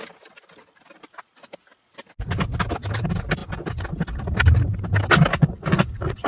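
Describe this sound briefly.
Small steel hardware clicking and clinking as bolts, nuts and a steel caster bracket are handled and fitted together.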